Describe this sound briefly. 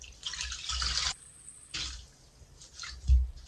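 Wet foam sponges squeezed and kneaded in soapy water in a sink, giving irregular squishing and dripping and splashing of water, in short bursts.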